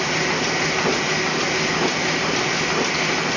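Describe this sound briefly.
Heidelberg MOZP sheetfed offset printing press running steadily: a continuous, even mechanical noise with a constant high whine.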